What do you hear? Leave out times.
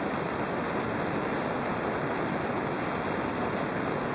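Steady, even rushing noise of airflow and motor on a model airplane in flight, picked up by the camera mounted on its nose.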